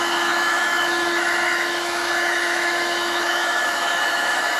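Handheld hair dryer running steadily, blowing hot air, with a low motor hum and a thin high whine over the rush of air.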